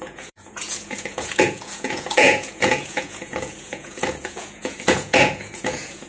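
Hands kneading stiff maize-flour dough in a stainless steel bowl: an irregular run of squashing thumps and knocks against the metal bowl, the loudest about two and five seconds in.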